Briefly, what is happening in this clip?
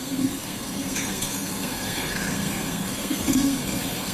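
Sliced onions deep-frying in hot oil in a steel kadai, a steady sizzle, with a few light clinks of a wire-mesh skimmer against the pan as the browned onions are scooped out.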